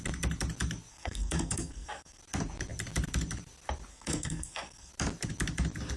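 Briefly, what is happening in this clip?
Computer keyboard keys pressed in quick, irregular clicks, some with a dull thump, as text is typed and deleted.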